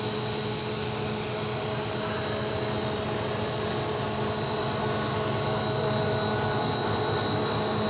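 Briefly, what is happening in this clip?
Twin-screw fish feed extruder running: a steady machine drone with several steady tones and a high whine.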